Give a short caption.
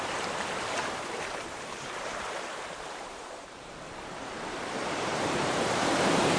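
Ocean waves washing in and receding in slow swells of surf.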